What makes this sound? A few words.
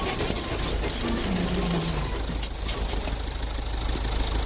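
engine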